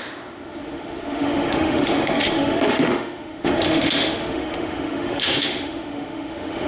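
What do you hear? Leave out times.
Gunshots from a small handgun, fired one at a time on an indoor range.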